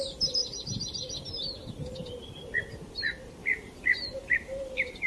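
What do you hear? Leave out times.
A flock of white cockatoos calling: runs of short, high, rasping calls, many birds at once, coming in clusters again and again.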